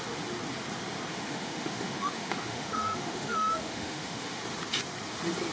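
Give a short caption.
Infant long-tailed macaque giving a series of short, thin, whistle-like coo calls.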